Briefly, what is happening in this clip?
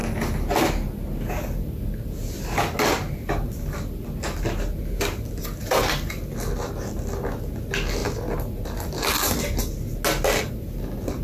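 Clear plastic blister packaging being handled and pulled apart: irregular crinkles, scrapes and sharp clicks as the plastic insert holding a trading card is worked loose.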